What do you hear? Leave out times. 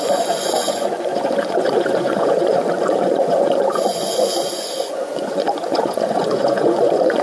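Scuba diver breathing underwater through a regulator.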